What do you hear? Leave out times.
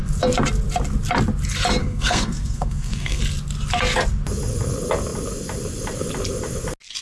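Outdoor cooking sounds in short cut-together clips.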